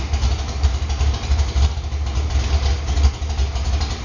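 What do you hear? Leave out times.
Race truck's engine idling steadily through its long-tube headers, a loud, even low rumble that keeps running throughout.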